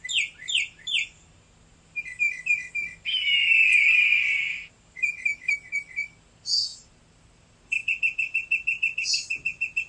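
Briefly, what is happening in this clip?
A small bird chirping.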